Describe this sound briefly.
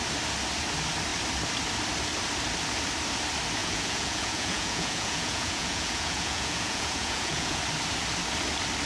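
Small river waterfall spilling over rock ledges into a pool: a steady rush and splash of falling water.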